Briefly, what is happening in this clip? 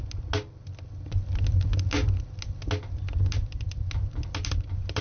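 Axe splitting firewood rounds: sharp cracks and thunks in short separate bursts.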